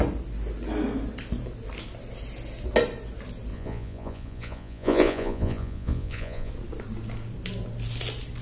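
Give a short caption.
Chewing and mouth sounds of someone eating rice and vegetable curry by hand, with irregular wet clicks and smacks as fingers mix the rice on the plate.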